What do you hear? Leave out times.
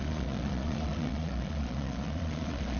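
Several Boss Hoss V8 motorcycles idling together: a loud, steady, deep engine sound.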